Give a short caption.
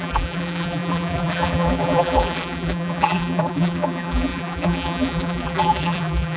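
Metal spoon scraping and clinking against a frying pan as dry-roasted chilies, garlic, shallots and herbs are scooped out into a stone mortar, with sizzling from the still-hot pan and repeated short clinks.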